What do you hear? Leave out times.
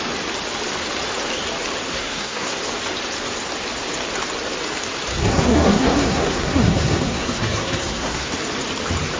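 Steady heavy rain hissing, with thunder rumbling low in the background.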